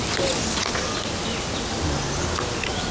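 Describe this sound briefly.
Small birds chirping in short, repeated calls over a steady low outdoor background noise.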